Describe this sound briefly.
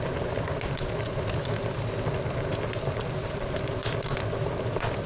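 Wood logs burning in a fireplace, crackling with irregular sharp pops.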